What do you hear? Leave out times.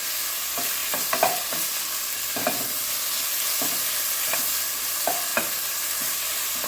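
Sliced okra sizzling in olive oil in a nonstick frying pan.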